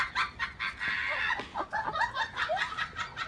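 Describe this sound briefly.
Laughter: rapid, repeated bursts of laughing and snickering throughout.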